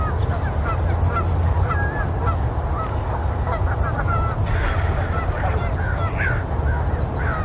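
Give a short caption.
Many short bird calls repeating over a steady low rumble.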